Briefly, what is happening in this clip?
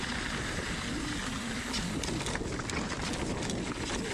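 Steady wind rush on the action camera's microphone as a mountain bike rolls down a dirt trail, with scattered clicks and rattles from the bike and tyres going over stones.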